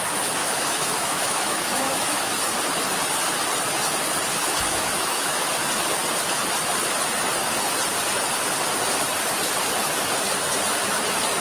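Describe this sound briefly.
Heavy tropical rain pouring steadily on leaves and paving, a dense even hiss.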